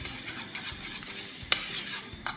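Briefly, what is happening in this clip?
Spoon stirring and scraping through a thick cream sauce in a stainless steel sauté pan, in repeated short strokes.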